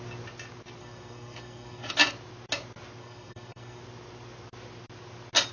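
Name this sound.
bike parts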